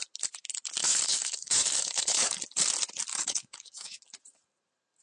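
A hockey card pack wrapper being torn open and crinkled by hand, a dense crackling rustle that dies away about four and a half seconds in.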